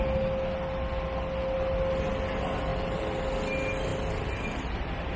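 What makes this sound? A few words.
engine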